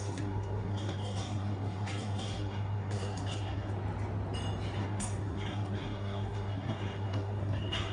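Steady low hum with scattered light clinks and taps as a small sample vial and a spatula are handled at an analytical balance.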